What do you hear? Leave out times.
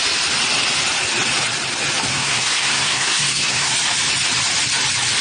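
Garden hose with a pistol-grip spray nozzle spraying a steady jet of water through the aluminium fins of an outdoor air-conditioner condenser coil, flushing out clogging dirt and grass.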